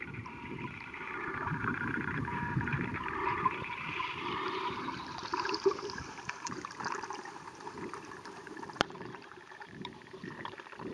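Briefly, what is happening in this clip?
Muffled water movement heard through a camera held underwater while swimming.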